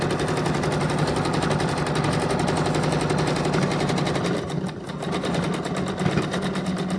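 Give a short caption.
Small, inexpensive domestic sewing machine stitching fast and steadily in free-motion zigzag, threaded with a heavy 12-weight and a 30-weight thread together.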